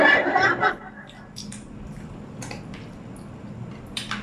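Scattered light clicks and taps of wooden chopsticks against a plastic food tray as pieces of kimbap are picked up, after a man's voice trails off in the first second.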